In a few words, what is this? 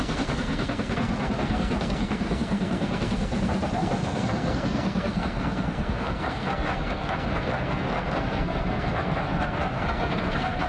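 steam locomotive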